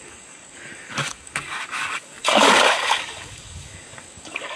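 Hand net swept into shallow river water to scoop up a freshwater prawn: one loud splash about two and a half seconds in, after a few small knocks and splashes.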